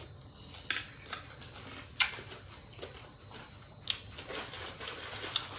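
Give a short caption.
Close-up chewing of a mouthful of shredded green mango salad, with a few sharp crunches and smaller crisp crackles in between.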